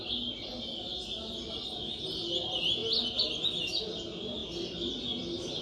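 Many caged songbirds of a bird-singing competition ring chirping and singing at once in a dense, unbroken chorus, busiest and loudest about halfway through, with people's voices murmuring underneath.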